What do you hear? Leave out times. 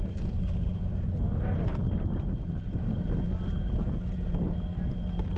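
A boat engine running steadily nearby, a low hum.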